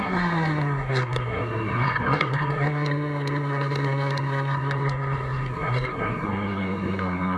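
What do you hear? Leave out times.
Formula Student race car's engine heard from the cockpit, running steadily at low revs as the car rolls slowly.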